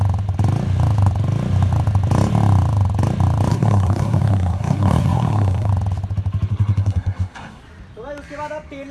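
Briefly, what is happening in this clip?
Motorcycle engine, the Hero Karizma ZMR's 223 cc single-cylinder four-stroke, heard through twin aftermarket Hayabusa-style silencers.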